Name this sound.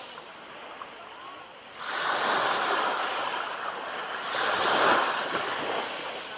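ocean waves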